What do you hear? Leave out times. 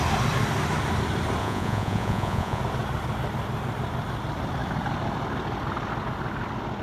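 Train wheels rumbling on the rails as a hauled rake of c2c Class 720 electric units rolls past and fades away.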